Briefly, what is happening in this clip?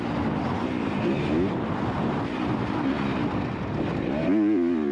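2023 motocross bike engine revving hard under riding, its pitch climbing and dropping again and again as the rider opens and shuts the throttle through the gears, recorded close up from the rider's helmet.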